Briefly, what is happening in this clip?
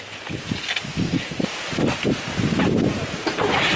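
Knocks and rustling from handling things in a car trunk as a steel-wheeled spare tire is lifted out.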